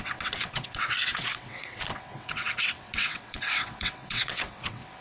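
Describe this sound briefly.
Stylus tapping and scratching on a tablet screen as equations are handwritten: faint, irregular clicks mixed with short scratchy pen strokes.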